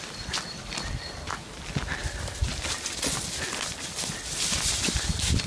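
Footsteps on a dirt path strewn with dry leaves, with scattered light crackles and some heavier, soft thumps near the end.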